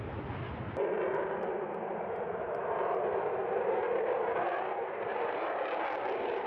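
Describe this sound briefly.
Loud, steady jet noise from F-22A Raptors' twin Pratt & Whitney F119 turbofans at takeoff power with afterburner lit, taking off and climbing away.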